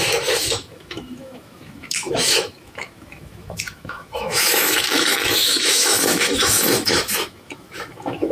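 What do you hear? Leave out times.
Close-up mouth sounds of eating spicy instant noodles and chicken: irregular chewing and slurping.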